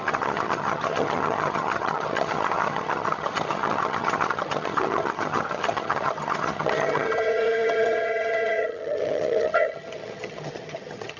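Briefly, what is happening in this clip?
A 7¼-inch-gauge miniature steam train running past, its wheels clattering on the track.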